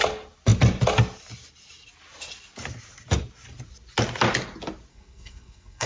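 Wooden tabletop easel and painting supplies being handled and set down on a desk: scattered knocks and clattering thuds in short clusters, the loudest a little after half a second in.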